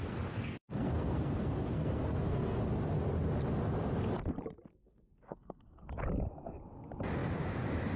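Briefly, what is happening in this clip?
Fast mountain river water rushing, the Parvati River, a steady loud noise.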